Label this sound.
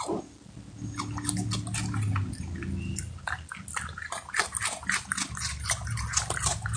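raccoon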